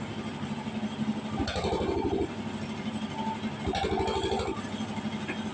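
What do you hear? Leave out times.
Engine-driven sawmill saw running steadily while a log is fed through the blade.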